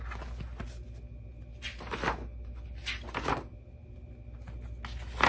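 Paper rustling as spiral sketchbook pages are handled and turned: three short rustles, the last the loudest, over a low steady hum.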